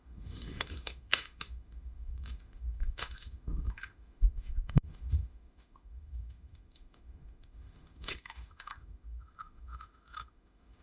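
Irregular handling noises of kitchen work: scattered clicks, scrapes and light clinks, with a sharp knock about five seconds in and a short ring of a struck object near the end.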